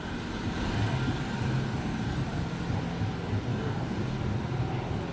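Busy street noise led by an engine running with a steady, pulsing low drone.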